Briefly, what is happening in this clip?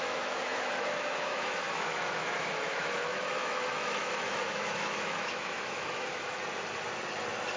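Diesel engines of large John Deere farm tractors running steadily at working speed.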